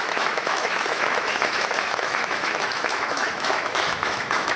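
A large audience applauding, a dense steady clapping of many hands.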